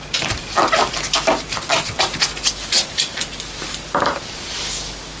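Light clicks and taps of stamping supplies being handled on a craft desk: a quick run of a dozen or so sharp clicks, then, after a short gap, a single knock.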